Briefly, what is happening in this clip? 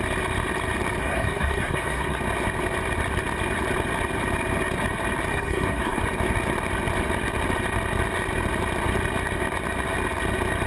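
Kubota tractor engine running steadily under load while driving a rotary cutter (bush hog) mowing pasture grass, the mower's spinning blades and gearbox adding to the drone.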